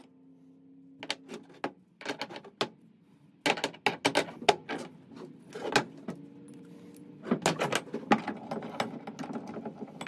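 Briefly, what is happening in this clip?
Angle grinder with a wire cup brush running against a copper block clamped in a steel vise, its whine dipping slightly as the brush bites.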